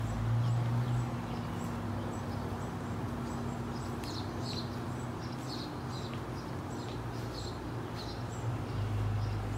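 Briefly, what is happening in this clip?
Backyard ambience of small birds chirping again and again over a steady low hum.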